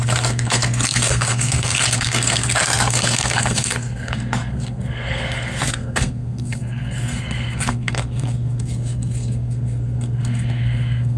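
Foil wrapper of a Pokémon booster pack being torn open and crinkled, a dense run of crackles for about four seconds. After that only faint, scattered rustles remain over a steady low hum.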